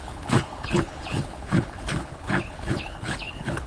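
A knife blade scraping hair off a raw cow hide laid on a wooden board, in quick regular strokes, about two and a half a second.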